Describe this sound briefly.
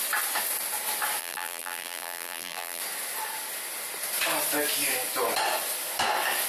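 Thin pancakes sizzling in two frying pans, with a steady hiss. A wooden spatula knocks and scrapes against the pans as they are handled.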